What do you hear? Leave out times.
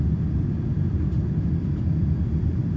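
Cabin noise of a Boeing 787-9 Dreamliner on approach: a steady low rumble of engines and airflow heard from a window seat, with a faint steady high whine over it.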